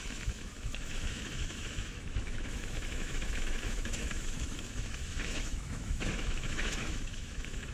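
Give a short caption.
Mountain bike ridden over dirt and gravel trail, heard from a helmet camera: steady wind rush over the microphone mixed with tyre noise on the ground, with occasional knocks and rattles from the bike.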